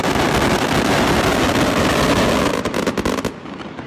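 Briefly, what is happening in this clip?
Colour-smoke fireworks bursting.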